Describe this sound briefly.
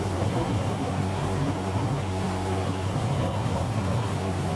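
Single-engine Cessna's piston engine and propeller running steadily, a low, even drone with rushing airflow noise, heard from inside the cockpit on approach to landing.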